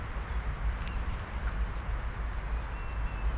botanischer garten, Berlin, Germany - irrigation
traffic noise, birds, sandy pathway
16 May 2013, 11:47